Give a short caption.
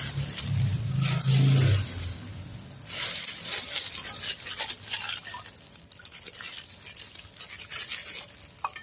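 Gloved hands tossing and rubbing flattened green rice flakes (cốm dẹp) in a stainless steel bowl, a dry rustling scrape in uneven bursts as coconut water is mixed in to soften them.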